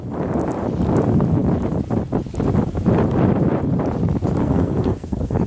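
Strong, gusty wind buffeting the microphone: a dense low rumble that rises and falls throughout, in whiteout conditions.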